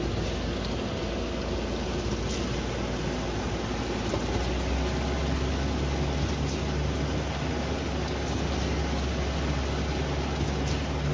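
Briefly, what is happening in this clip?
Heavy diesel machinery running steadily as a concrete mixer truck turns its drum to discharge concrete down its chute into a concrete pump's hopper.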